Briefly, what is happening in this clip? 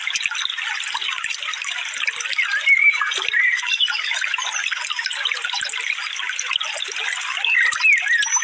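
Steady rush of running water, like a stream, with small songbirds chirping and twittering in quick short phrases throughout.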